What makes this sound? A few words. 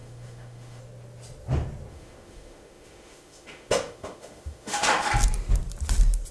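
knocks and blanket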